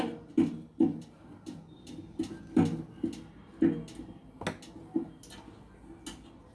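Hand screwdriver driving a screw into a microwave oven's sheet-metal housing to mount the thermostat: about a dozen irregular sharp clicks and knocks, roughly two a second, thinning out and stopping about six seconds in.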